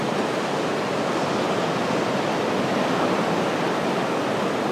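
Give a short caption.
Ocean surf on a beach at low tide: a continuous rush of breaking and washing waves that swells a little now and then.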